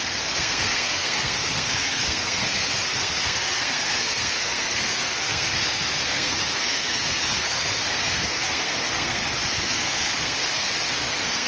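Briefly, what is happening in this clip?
Heavy monsoon downpour, a steady loud hiss of rain driven by gusting storm wind.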